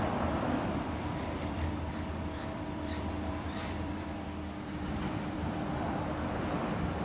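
Detachable gondola lift station machinery running: a steady hum with a constant low tone, and a few light clicks as a cabin rolls out of the station onto the haul rope.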